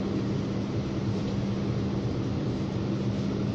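Inside a Bombardier Flexity streetcar: steady cabin noise, an even drone with a constant low hum.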